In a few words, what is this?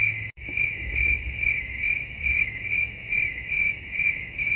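insect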